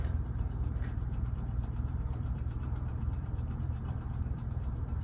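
Self-setting, radio-controlled analog wall clock advancing its hands rapidly while it sets itself: a fast, even run of faint ticks, about eight a second, over a steady low hum.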